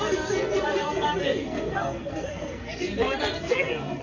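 Several people talking over one another in a large room: indistinct chatter with no clear words.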